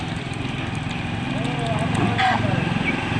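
A steady low motor hum, with domestic geese calling: one short, harsh call about two seconds in, and fainter calls around it.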